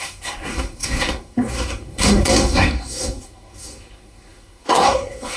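Kitchen handling noises as a frying pan is lifted off a stainless steel counter and moved away: scattered knocks and light clatter, a busier patch around two and a half seconds in, and one sharp knock about four and a half seconds in.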